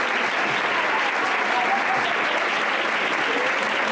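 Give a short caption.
An audience applauding.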